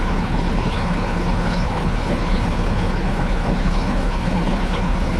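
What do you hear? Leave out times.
Heavy vehicle engine running steadily at an even pitch.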